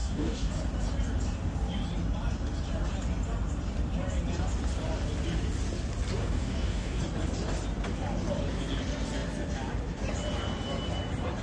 Soundscapes > Indoors
This soundscape captures the ambiance of a typical repair shop waiting room. Faint conversations mix with the low TV in background.